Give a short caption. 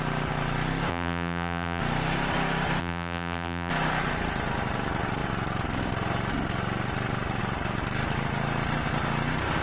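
10 hp Tecumseh snowblower engine, a single-cylinder four-stroke, running steadily.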